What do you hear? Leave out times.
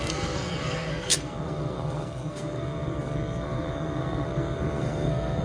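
Steady hum and low rumble of a gas-fired boiler running.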